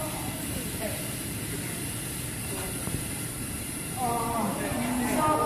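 Children's voices chattering over a steady low mechanical rumble from many small LEGO robots driving across a hard floor. About four seconds in, the voices grow louder and excited.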